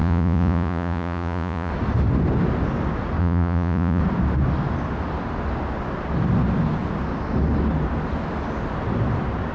Puente del Alamillo, Sevilla, Spain - Under the Alamillo Bridge, Seville Spain
Recording made under the Alamillo Bridge. You can here birds singing, fish jumping, and traffic overhead
Recorder - Zoom H4N. Microphones - pair of Uši Pro by LOM